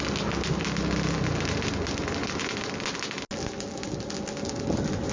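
Coal forge fire crackling with many rapid sharp pops as the burning coals are stirred with an iron rod. Just past halfway the sound breaks off abruptly and gives way to a steadier rushing hiss with fewer pops.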